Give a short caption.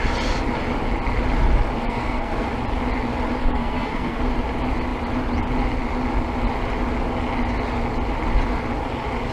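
Wind rushing over the microphone and tyre noise on asphalt from an electric bike rolling along a road, with a faint steady hum underneath.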